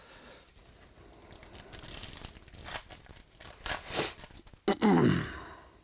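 A foil trading-card pack wrapper being crinkled and torn open by hand. About four and a half seconds in, a short falling sigh is the loudest sound.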